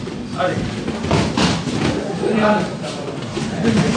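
Gloved punches landing in an MMA exchange: two sharp slaps about a third of a second apart, around one and a half seconds in, the second the louder.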